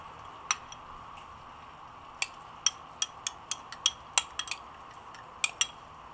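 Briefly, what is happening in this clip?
Metal spoon clinking and scraping inside a glass food-processor bowl while spooning out seasoning.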